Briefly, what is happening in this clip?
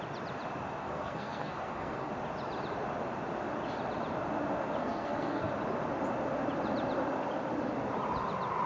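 A vehicle passing.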